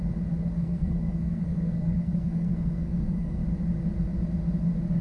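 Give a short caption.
Cabin sound of a Boeing 737-800 taxiing, heard from a seat near the wing: its CFM56-7B turbofans at low taxi power as a steady low hum and rumble, with a faint steady high tone.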